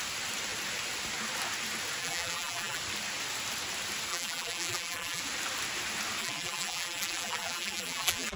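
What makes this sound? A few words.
rain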